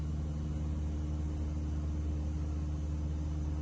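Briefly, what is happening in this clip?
Cessna 152's four-cylinder Lycoming O-235 piston engine and propeller running in flight, a steady, unchanging drone heard inside the cockpit.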